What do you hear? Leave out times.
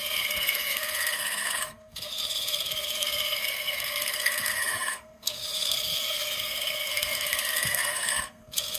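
Wood lathe with a turning tool cutting into a spinning wooden blank.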